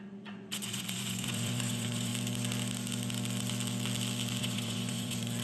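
Stick (SMAW) welding arc on steel plate from a Lincoln stick welder: the arc is struck about half a second in and burns with a steady crackling sizzle for about five seconds, then stops abruptly when the rod is pulled away. It is a short re-weld filling a gap missed in the bead, over a steady low hum.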